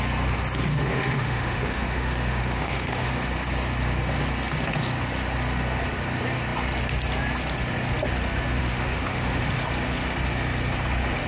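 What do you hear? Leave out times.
Spring water pouring from a hose into a plastic bucket while a cow drinks from it, with a few faint clicks. A low steady hum runs underneath.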